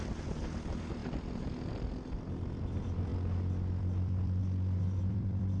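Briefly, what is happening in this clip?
Briggs & Stratton LO206 single-cylinder four-stroke kart engine running at race pace, heard onboard.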